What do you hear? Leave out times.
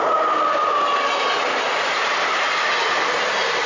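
Electric-locomotive-hauled passenger train passing close by and pulling away.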